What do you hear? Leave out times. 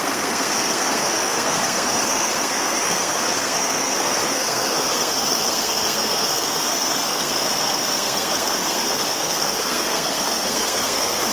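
Shallow river rushing steadily over a rocky, stony bed, with a steady high-pitched hiss on top.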